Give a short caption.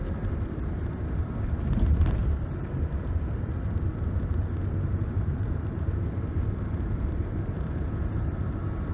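Car driving slowly along a forest road: a steady low rumble of engine and tyres.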